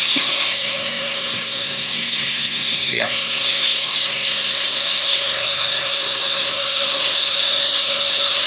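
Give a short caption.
Small vacuum running with a steady whine over a rushing hiss of air, its hose nozzle working down inside a beehive between the frames.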